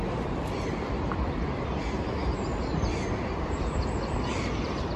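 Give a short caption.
Birds calling a few times over a steady low outdoor rumble of wind and distant city noise.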